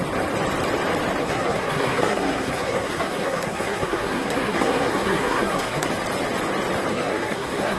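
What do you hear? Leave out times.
Heavy thunderstorm rain pouring down, a steady even rush with no breaks.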